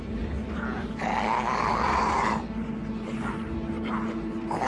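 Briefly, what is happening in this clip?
Rasping snarls of a film zombie.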